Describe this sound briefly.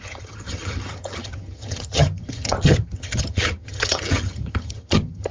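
Glossy slime being stretched, folded and squeezed by hand: a string of sticky crackles, squelches and tearing sounds, with dull thunks as it is pressed down on the wooden table.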